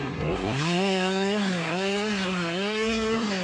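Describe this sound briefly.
Husqvarna two-stroke chainsaw limbing spruce branches, revved to full throttle and dropped back again and again in short cuts.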